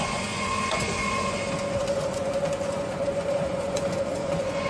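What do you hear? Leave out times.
XYZ 1020 surface grinder's motors starting from the control panel over a steady electrical hum.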